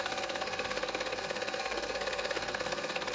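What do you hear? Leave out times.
Home-movie film projector running: a steady mechanical whir with a constant hum, unchanging in level.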